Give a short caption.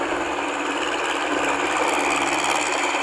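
Massey Ferguson tractor's diesel engine running steadily as the tractor, on crawler tracks, drags a rotary implement through a flooded rice paddy.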